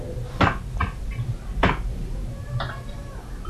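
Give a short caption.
Typing on a computer keyboard: soft, irregular keystrokes.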